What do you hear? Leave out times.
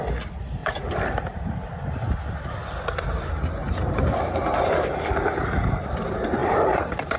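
Skateboard wheels rolling over rough concrete, rising and falling with speed.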